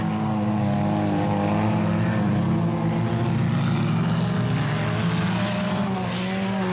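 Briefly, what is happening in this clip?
Several four-cylinder bazou race cars running at high revs at once, their overlapping engine notes each rising and falling in pitch as the drivers accelerate and lift through the turns.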